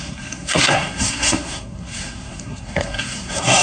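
A few faint, scattered metal clinks and knocks from hand tools being worked on an engine, the clearest about half a second in.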